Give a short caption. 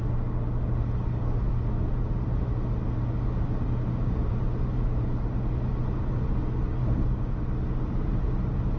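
Steady road noise inside a car cabin driving at highway speed, with a low hum that shifts in pitch a few times.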